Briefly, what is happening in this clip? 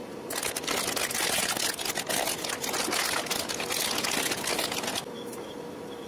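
Clear plastic film wrapper of a baguette sandwich crinkling and tearing as it is unwrapped by hand: a few short crackles.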